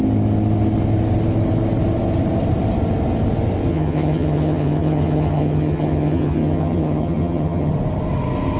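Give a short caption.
Toyota 86's flat-four engine heard from inside the cabin under hard acceleration on a race track.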